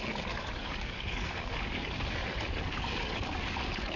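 Mountain bike ridden fast downhill over dry dirt and rock: steady tyre and rushing-air noise with many small rattles and clicks from the bike.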